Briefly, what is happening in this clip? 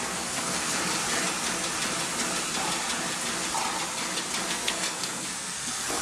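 Double-wire chain link fence machine running and weaving wire mesh.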